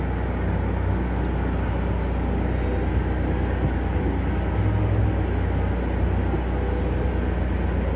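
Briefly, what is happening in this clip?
An engine running steadily at constant speed, a loud even drone with a deep hum under it, starting abruptly.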